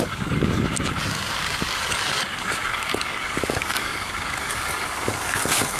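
Wind rumbling on the microphone, with scattered clicks and knocks from the handheld camera being moved to follow the model airplane overhead.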